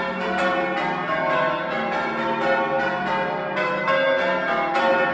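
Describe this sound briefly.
Chew Magna's ring of eight church bells, including two Bilbie bells newly back from restoration, being rung in changes: a steady, continuous stream of bell strikes, one after another.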